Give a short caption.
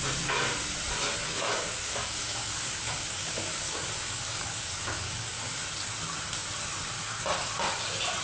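Potato manchurian balls deep-frying in hot oil in a steel kadhai.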